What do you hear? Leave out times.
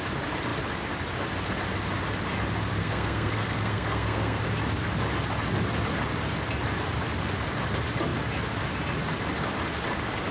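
Steady rain pattering on a lake's surface.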